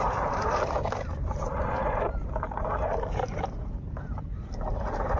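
Plastic wheels of a toy truck and jeep rolling and scraping over sandy dirt as they are pushed by hand. The scraping comes in stretches of a second or two, with a few small clicks and short pauses between pushes.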